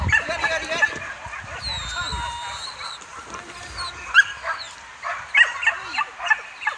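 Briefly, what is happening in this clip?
Dogs yipping and barking excitedly in many short, high calls.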